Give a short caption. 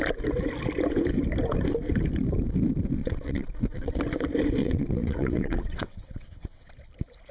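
River water rushing and gurgling over the camera's microphone as it is held in and at the surface.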